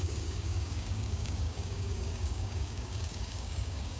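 Chicken shashlik skewers grilling over charcoal: a faint steady sizzle and hiss under a louder, constant low rumble.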